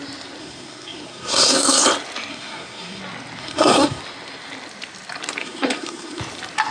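Sukiyaki broth simmering in an aluminium mess tin on a camp stove. Two short, loud liquid bursts come about two seconds apart, followed by light clicks near the end.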